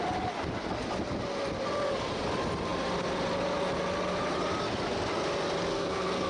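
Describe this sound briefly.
Rental kart engine running at racing speed, its pitch rising and falling as the kart speeds up along the straight and slows for corners, with a steady rush of wind over the onboard microphone.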